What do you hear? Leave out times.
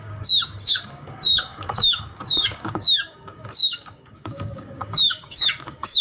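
Red junglefowl chick peeping in distress.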